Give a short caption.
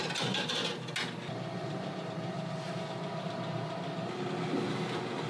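A whole chicken roasting in a countertop rotisserie oven. The oven runs with a steady hum.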